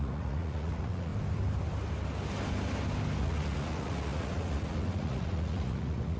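Small waves washing against a rocky shoreline, with one wash swelling about two seconds in, over a steady low rumble.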